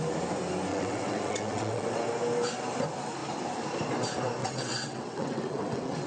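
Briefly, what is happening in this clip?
Toyohashi Railroad streetcar rolling past at low speed: steady running noise of steel wheels on rail, loudest as it passes.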